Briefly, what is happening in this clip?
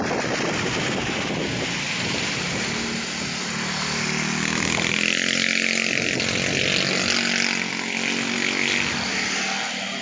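Motorcycle riding along a road, with wind buffeting the microphone.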